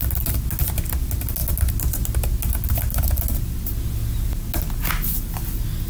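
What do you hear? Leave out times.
Typing on a computer keyboard.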